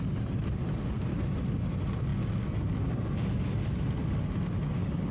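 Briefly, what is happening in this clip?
Steady road and engine noise heard inside the cabin of a car driving at speed, a constant low rumble.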